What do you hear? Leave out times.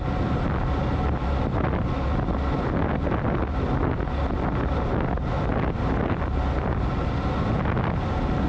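Steady, loud wind noise buffeting the microphone of a camera carried on a moving road bike.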